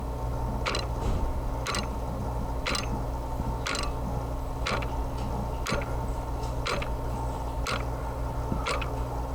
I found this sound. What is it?
Sound effects > Objects / House appliances
CLOCKTick-Blue Snowball Microphone, MCU Wall Nicholas Judy TDC
A wall clock ticking.
clock, wall, Blue-Snowball, tick, Blue-brand